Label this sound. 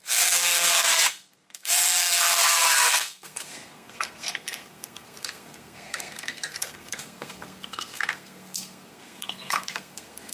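cordless drill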